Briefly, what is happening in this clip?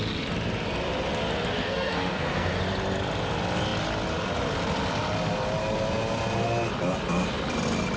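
A long procession of small two-stroke mopeds riding past one after another, many engines running at once in a steady, overlapping buzz, with engine notes rising and falling as riders pass and change throttle.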